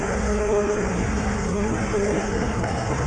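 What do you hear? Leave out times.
Onboard sound of a Formula F race car's four-cylinder engine at racing speed, with wind and road noise.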